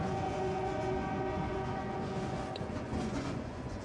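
Freight train rolling past close by, with a locomotive horn chord held through the first three seconds and then fading away under the rumble of the passing cars.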